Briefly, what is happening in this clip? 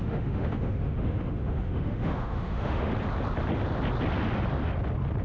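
Heavy wind buffeting on a helmet-mounted camera's microphone during a fast mountain-bike descent on a dirt trail, mixed with tyre noise and frequent sharp rattles and clicks from the bike.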